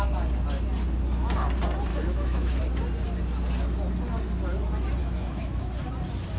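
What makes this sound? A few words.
ferry engine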